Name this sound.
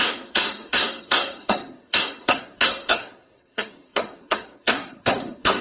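hammer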